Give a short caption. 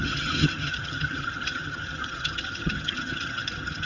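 A scuba diver's breathing heard underwater.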